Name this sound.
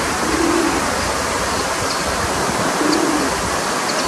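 dove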